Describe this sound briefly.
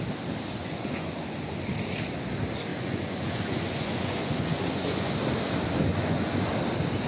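Sea surf washing steadily against the boulders of a rock breakwater, with wind blowing on the microphone.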